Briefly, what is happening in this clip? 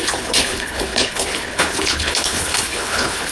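Wooden spoon stirring a thick, hot flour-and-oil roux in a stainless steel pot, scraping and knocking irregularly against the pot's sides and bottom, over a faint sizzle.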